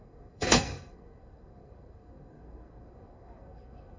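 Pneumatic cylinder snapping a plastic blast gate open at full speed: one sharp clack with a short rush of air under a second in, with no flow control valve to slow the stroke.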